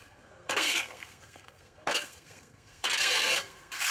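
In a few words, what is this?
shovel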